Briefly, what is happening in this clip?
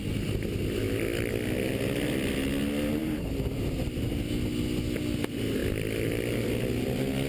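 KTM supermoto motorcycle engine heard onboard while lapping a track, revving up through the gears and dropping back over and over, its pitch rising and falling with each acceleration and braking for corners.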